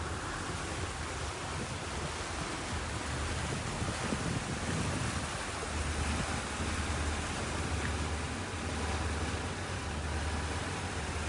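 Wind buffeting the microphone over the rush of water from a catamaran's wake as it motors along: a steady noisy wash with a low rumble that swells and eases.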